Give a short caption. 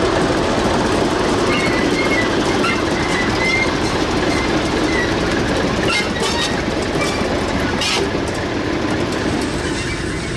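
Diesel locomotive engine running steadily as two coupled English Electric diesel locomotives roll slowly along the track.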